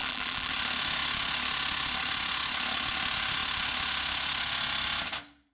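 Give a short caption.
Bosch cordless half-inch impact wrench hammering on a seized suspension-arm bush nut, whose sleeve the owner reckons is corroded into the bush.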